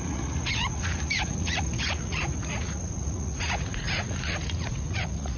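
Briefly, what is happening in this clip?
Crickets trilling in a steady high drone, with scattered short clicks and scuffs over it.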